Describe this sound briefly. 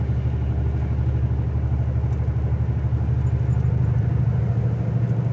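Volvo FH 460 truck's 13-litre six-cylinder diesel engine running while driving, heard from inside the cab.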